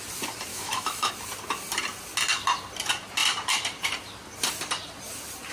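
Stacks of plates clinking and clattering as they are picked up, set down and stacked on a table: a run of sharp clinks, loudest and thickest in the middle.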